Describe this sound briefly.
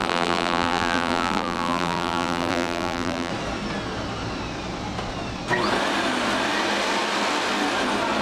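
Upright vacuum cleaner running steadily while a German Shepherd barks and whines at it.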